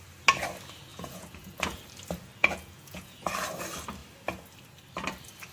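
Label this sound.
stirring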